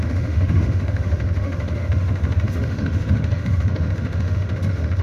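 Massey Ferguson tractor's diesel engine running steadily at low revs with a deep, even throb.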